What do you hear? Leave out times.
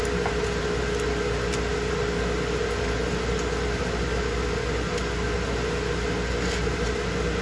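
Steady mechanical hum of a running motor, with one constant mid-pitched tone and a low rumble that never change.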